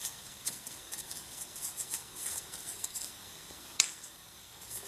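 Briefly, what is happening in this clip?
Stiff paintbrush dabbing and scrubbing watery grey acrylic paint into the crevices of model rock castings.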